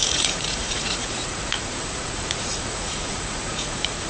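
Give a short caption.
Duct tape being pressed and smoothed by hand onto an AR-15 lower receiver: faint crinkling and light ticks.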